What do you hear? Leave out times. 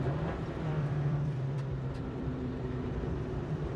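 Rally car engine heard from inside the cabin while driving, running steadily for stretches, its pitch rising and falling with throttle and gear changes.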